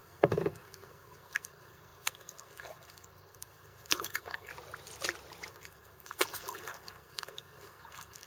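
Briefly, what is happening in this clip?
Kayak paddling on calm lake water: irregular splashes and drips as paddle blades dip in and lift out.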